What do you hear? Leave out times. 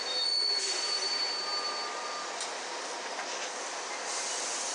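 Steady running noise inside a city transit bus on the move.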